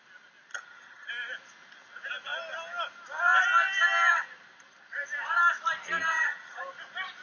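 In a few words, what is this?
shouting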